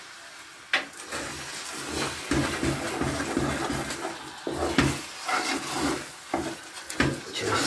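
A wooden stick stirs thick mămăligă (cornmeal porridge) in a metal pot, in repeated irregular scraping and rubbing strokes with sharp knocks of the stick against the pot. A single knock comes about half a second in, and the steady stirring starts a second or so later.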